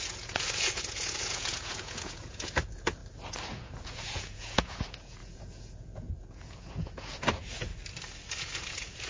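Scattered sharp taps and clicks at irregular moments over a low steady rumble, heard inside a car's cabin.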